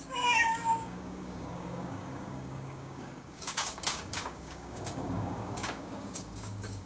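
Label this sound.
cat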